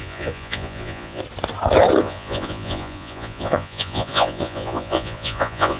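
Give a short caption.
Close-miked eating: chewing and crunching of chicken soup with rice vermicelli and crackers, with sharp clicks and scrapes of a metal spoon and fork against the bowl.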